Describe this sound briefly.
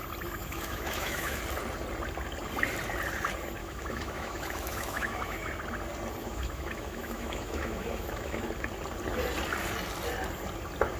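Wet green chili paste frying in hot coconut oil, a dense sizzling crackle as the water in it cooks off.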